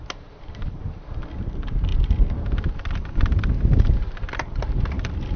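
Wind rushing over the microphone of a cyclist riding, a low rumble that grows louder as the bike picks up speed, with a few light clicks.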